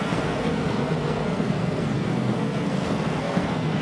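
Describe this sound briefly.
A pack of winged sprint cars racing on a dirt oval, their V8 engines blaring together in a loud, steady din with pitches wavering up and down as the cars run through the turn.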